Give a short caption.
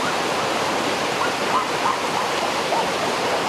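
Waterfalls pouring over rocks into a stream: a steady, dense rush of falling water that abruptly changes in loudness and tone several times.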